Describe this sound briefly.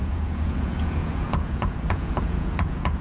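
Cleaver chopping cooked pork on a chopping board.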